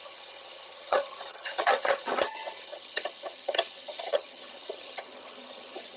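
Silicone spatula tapping and scraping against a non-stick pan while stirring fried rice: a sharp knock about half a second in, three more quickly after, then a few lighter ticks.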